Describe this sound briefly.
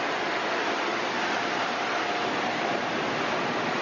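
Car wash blower dryers on the overhead gantry running at full blast, a loud, steady rush of air with a constant whine.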